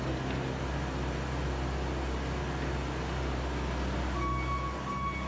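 Skid steer's diesel engine running steadily, with two short high beeps near the end.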